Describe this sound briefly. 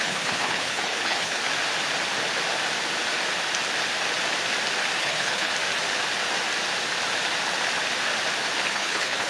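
Pond fountain jets spraying and splashing back into the water: a steady, even rush of falling water.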